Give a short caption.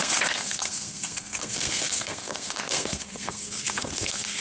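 Sheets of a large printed paper document rustling and crinkling in irregular bursts as they are handled and folded up.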